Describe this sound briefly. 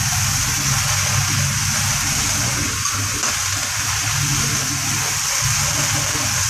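Bean sprouts and vegetables sizzling in an oiled wok while being stirred and tossed with a spatula: a steady frying hiss over a low hum, with a few clicks of the utensil against the pan.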